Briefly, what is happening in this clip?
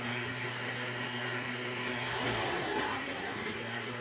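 Tractor-driven rice-straw chopper running at speed, its cutter rotor and the tractor engine making a steady drone. Several times the pitch briefly sags and recovers as straw is fed in and chopped.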